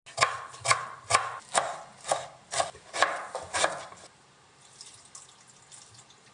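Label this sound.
knife chopping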